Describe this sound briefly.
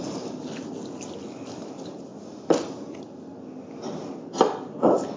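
Wet slapping and squelching of raw whole chickens being handled and pressed into shape on a cutting board.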